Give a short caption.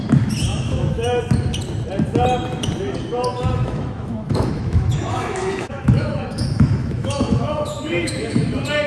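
Indoor basketball game in a large sports hall: players' voices carry across the court over the ball bouncing.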